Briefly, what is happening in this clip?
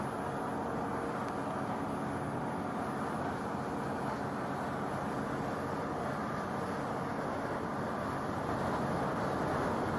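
A passenger boat's engine running steadily.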